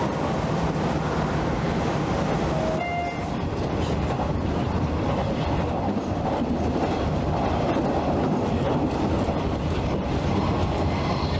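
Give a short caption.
Hanshin electric train running on the line, heard from inside the car: a steady, loud running noise of wheels on track.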